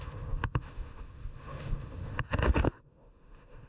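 Small fishing boat at sea: a steady rumble of water and wind against the hull, with two sharp knocks a little under a second in and a loud half-second rush of noise about two and a half seconds in.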